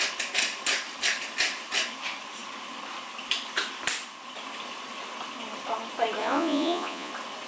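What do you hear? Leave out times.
Hand-twisted spice grinder cracking seasoning into a cooking pot.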